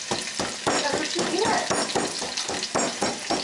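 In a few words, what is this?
pestle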